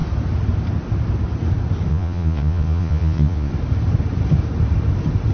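Steady low rumble of the car's engine, heard from inside the car, with wind buffeting the microphone.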